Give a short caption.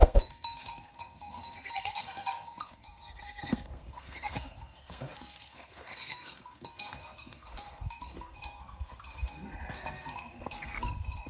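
A flock of sheep and goats bleating now and then, with animal bells clinking and ringing among them.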